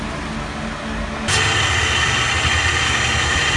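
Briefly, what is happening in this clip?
A few light ticks over a low hum.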